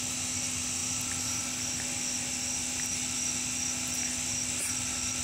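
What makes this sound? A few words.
crickets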